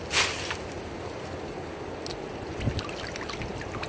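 Water splashing and trickling as a soaked muskrat is lifted out of a submerged wire colony trap, with one brief splash about half a second in, then a low trickle.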